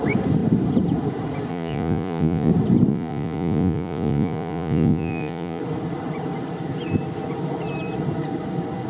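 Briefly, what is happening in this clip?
Gusty wind noise on the microphone, with faint short bird calls now and then.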